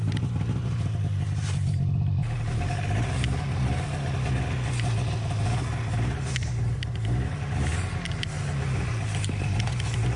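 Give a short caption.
Ski-Doo snowmobile engine running hard in deep snow, its pitch dipping and rising as the throttle is worked. The engine is on the verge of stalling, so the rider keeps revving it to stop it cutting out.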